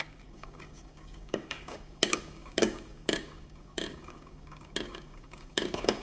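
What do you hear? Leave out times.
Small clicks, taps and clinks at irregular intervals as a three-way wall switch, its metal mounting strap, the wires and plastic twist-on wire connectors are handled while being wired.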